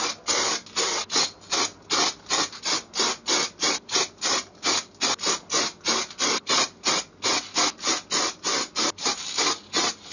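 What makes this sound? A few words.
spray can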